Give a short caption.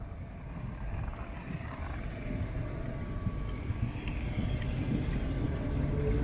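Electric commuter train running past along the platform, its noise growing steadily louder.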